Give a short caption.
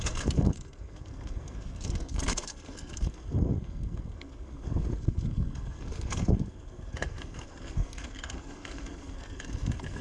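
Giant Talon 3 29er hardtail mountain bike rolling fast down a dirt singletrack: a continuous rumble of tyres on dirt, with the bike rattling and knocking over roots and rocks throughout.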